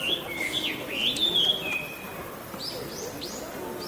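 Wild birds calling: whistled notes that slide in pitch for the first couple of seconds, then a quick run of about five short, falling chirps.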